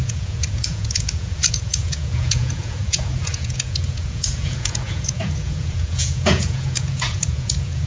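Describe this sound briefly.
Light, irregular clicks and taps of small pistol parts being handled and fitted together: the trigger and trigger bar going back into a Ruger American Pistol's fire-control chassis. A low steady hum runs underneath.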